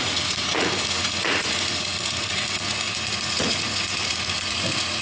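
Stick welding of steel rebar: the electric arc crackling and sizzling over a steady low hum, with two sharp knocks about a second and one and a half seconds in.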